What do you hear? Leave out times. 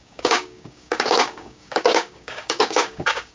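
Unboxing handling sounds: packing tape tearing off a cardboard box, plastic bags crinkling, and a run of sharp clicks and knocks as airsoft 40mm grenade shells and a plastic grenade launcher are handled and set down on a desk.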